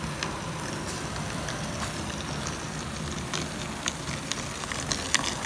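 Water pumped from a shallow well pouring into a 10,000-litre black plastic water tank: a steady rushing rumble as the tank fills, with scattered short clicks in the second half.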